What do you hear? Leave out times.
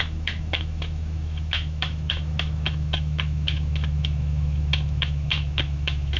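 A tarot deck being shuffled by hand.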